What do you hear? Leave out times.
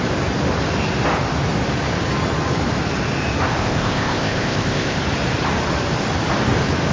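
Sawmill machinery running: a steady, dense noise with a few faint, brief swells.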